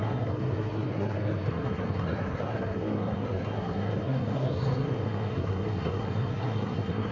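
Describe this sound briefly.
Diesel locomotives of a heavy freight train working upgrade, a steady low engine drone over the rumble of the rolling cars, growing slightly louder. A few faint high squeals come from wheels on the curve.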